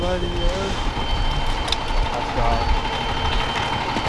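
School bus engine idling, a steady low rumble, with a thin steady high tone over it. Voices of a group of players are heard around it, one trailing off in the first second.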